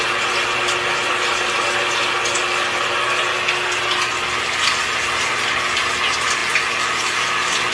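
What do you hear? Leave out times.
Overhead rain shower running steadily, water spraying and splattering with small scattered drips, over a faint steady hum.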